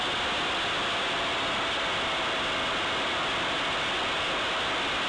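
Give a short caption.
Jet engine running on a thrust test stand: a loud, steady rushing noise.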